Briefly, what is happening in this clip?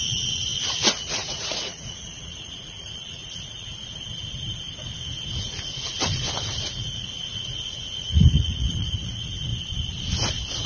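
Steady high-pitched insect drone, typical of crickets or cicadas, held on one pitch. A few short clicks and some low rustling come from hands working budwood and seedlings.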